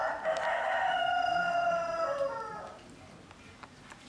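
A rooster crowing once: a single long crow of about three seconds that drops in pitch at the end.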